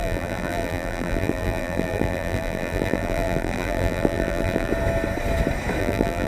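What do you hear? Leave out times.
Polaris SL 900 personal watercraft's two-stroke engine running at steady high revs under way, with wind noise on the microphone.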